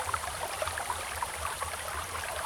種瓜坑溪, 埔里鎮成功里, Taiwan - Small streams
Small streams
Zoom H2n Saprial audio